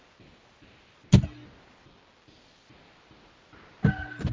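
Sharp knocks or thumps: one loud one about a second in, then a quick cluster of three or four near the end, each with a brief ringing tail.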